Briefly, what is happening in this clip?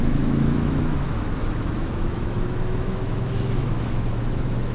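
A cricket chirping in a steady, even rhythm.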